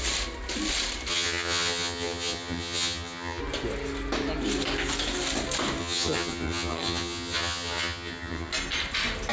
kottbusser damm, arab pide - 16 stück
19.03.2009 14:00, 16 pieces od arab pide bread
Berlin, Deutschland, 19 March, 14:00